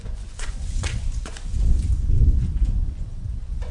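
Several hard footsteps, sharp clicks about two a second, mostly in the first half. Beneath them is a low rumble that swells around the middle and is the loudest part.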